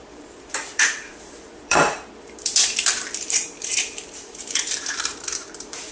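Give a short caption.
Eggs cracked on the rim of a glass mixing bowl.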